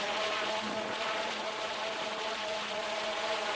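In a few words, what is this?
drone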